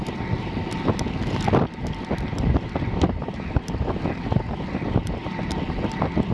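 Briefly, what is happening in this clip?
Wind rushing over the bike-mounted camera's microphone and road tyres humming on asphalt as a road bike is ridden hard at about 45 km/h. The tyres are Continental GP 4000 S2 / GP TT 23 mm, pumped to 8–8.5 bar. Steady rushing noise with frequent small knocks from the road surface.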